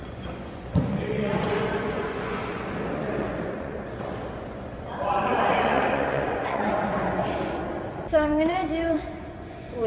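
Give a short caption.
Figure skate blades gliding and scraping on rink ice, a steady rasping hiss.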